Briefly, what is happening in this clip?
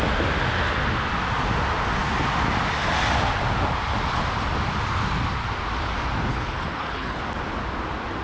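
City road traffic: cars driving past on a multi-lane avenue, the sound swelling and fading as each passes, over a steady low rumble with wind buffeting the microphone.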